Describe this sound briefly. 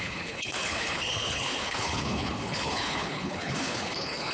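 Sneaker squeaks on a hard court floor and dull thuds of play.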